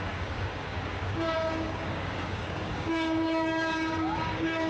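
Locomotive horn on a passing train, sounding over the steady rumble of the train running: one short blast about one and a half seconds in, then a longer blast from about three seconds in, broken briefly near the end.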